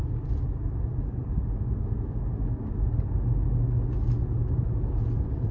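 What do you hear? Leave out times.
Steady low rumble of tyre and engine noise heard from inside a moving car.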